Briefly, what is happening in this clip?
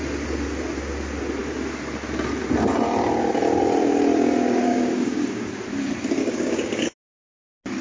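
Roadside traffic sounds: a vehicle engine swells and fades in the first part.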